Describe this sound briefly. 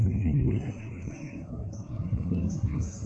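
Small birds calling in the mangroves.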